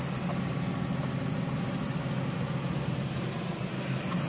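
Steady low mechanical hum under a faint hiss, with a single short click about four seconds in.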